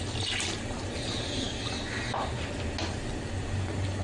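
Water poured from a bowl into a steel pot of chicken curry gravy, splashing in the first second, then a spatula stirring the gravy and knocking against the steel pot a few times.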